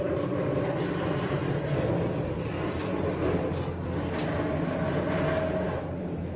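Giant open-cast mining machine running and travelling on its crawler tracks: a loud, steady heavy mechanical rumble with rattling steel and a sustained whine.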